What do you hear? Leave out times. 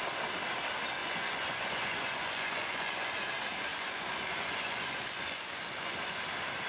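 Freight train's gondola wagons rolling past at speed: a steady, loud rumble and rattle of steel wheels on the rails, with a high metallic squeal coming and going.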